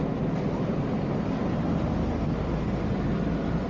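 Ferry underway, heard from on board: a steady low rumble of its engines mixed with wind and water noise.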